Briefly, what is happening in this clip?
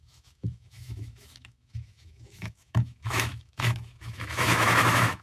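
Paradichlorobenzene mothball tablets being crushed and ground to powder in a rubber-gloved hand.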